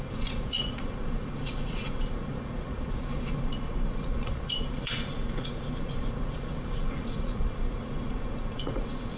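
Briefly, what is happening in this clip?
Carving knife paring a basswood figure: a run of small slicing and scraping clicks as thin shavings come off.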